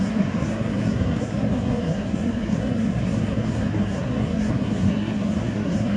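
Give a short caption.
Boeing 777 turbofan engines running at low taxi thrust: a steady hum with a faint high whine that neither rises nor falls.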